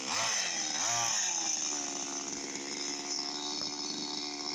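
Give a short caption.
Small two-stroke chainsaw engine mounted on a homemade RC car, idling steadily and revved up briefly several times, each rev falling back to idle.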